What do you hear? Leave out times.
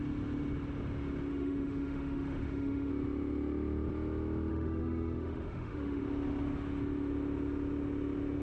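A road vehicle's engine running under load up a grade.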